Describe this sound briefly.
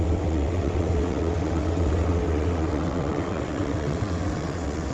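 ScotRail HST running slowly through the station: the Class 43 power car's diesel engine gives a steady low drone with a whine over it, growing louder as the power car draws close.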